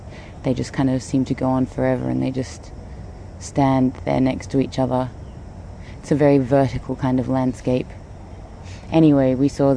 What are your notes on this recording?
lingnan university, cats, cicadas, bow tie